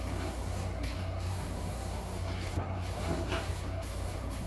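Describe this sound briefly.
Aerosol spray can of Dupli-Color flat black vinyl paint hissing in a run of sweeping passes, with brief breaks between strokes, over a steady low hum.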